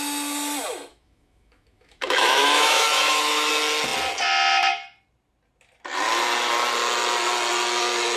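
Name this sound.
RC car motor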